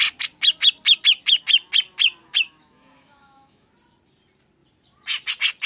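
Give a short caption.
Grey-cheeked bulbul (cucak jenggot) giving its rapid, shrill 'mbeset' call.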